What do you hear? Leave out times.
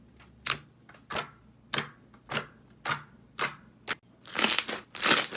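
Hand-squeezed slime.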